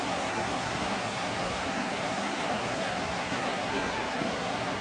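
Steady, even rushing noise with no breaks or separate events.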